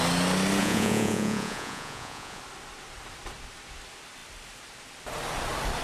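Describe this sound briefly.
Toyota 4Runner's 4.0-litre V6 through a Borla S-Type stainless cat-back exhaust, accelerating past.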